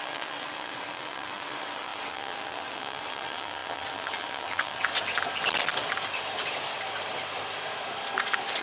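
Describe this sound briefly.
Caterpillar D10T bulldozer's diesel engine and drivetrain heard from inside the cab.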